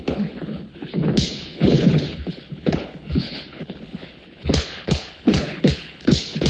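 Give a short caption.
Film fistfight: scuffling and thuds of grappling bodies, with scattered blows.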